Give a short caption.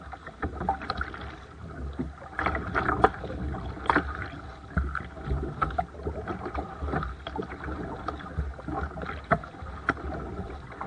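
Paddling a Seabird Discovery kayak: water splashing and dripping off the paddle blades and swishing along the hull in an irregular patter. A few duller knocks stand out.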